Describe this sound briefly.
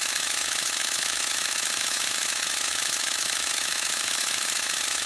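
Canon EOS-1D X Mark II mirror and shutter firing in continuous high-speed burst: a rapid, even, unbroken mechanical clatter of shutter actuations.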